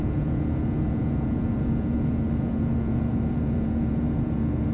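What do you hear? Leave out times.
Airliner engines heard from inside the passenger cabin during climb-out: a loud, steady drone with a deep, constant hum.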